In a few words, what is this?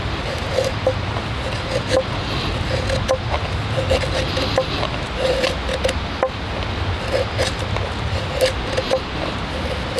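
knife carving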